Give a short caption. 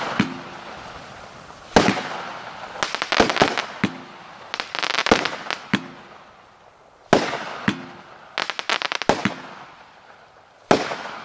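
Red Rhino 'Private Property' 16-shot firework cake firing in sequence.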